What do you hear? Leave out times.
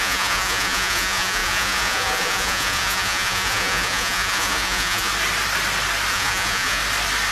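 Automatic ring-type spring clothespin assembling machine running, its vibratory bowl feeders and pneumatic assembly stations making a steady, even, hiss-like rattle with faint scattered ticks.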